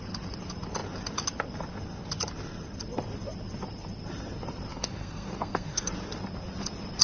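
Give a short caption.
Footsteps of several hikers on a dirt trail, with irregular scuffs and crunches, over a steady high chirring of crickets.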